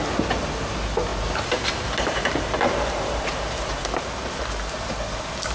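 Scattered, irregular clicks and light taps, about a dozen, over a faint hiss; the loudest come just after the start and about two and a half seconds in.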